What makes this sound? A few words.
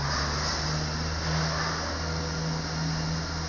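mangabey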